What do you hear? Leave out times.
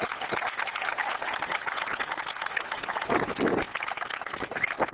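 A crowd of onlookers clapping steadily, with talking mixed in, as the sheepdog finishes penning the geese.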